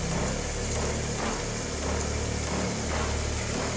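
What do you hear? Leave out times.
Jeep Wrangler engine running at low revs as it crawls over a rock ledge, its low note rising and falling a little as the throttle is worked.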